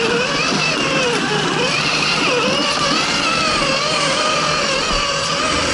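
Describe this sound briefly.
Electric motors and geared drivetrains of two RC rock crawlers whining, the pitch rising and falling as the throttle is worked while they crawl through a shallow rocky creek.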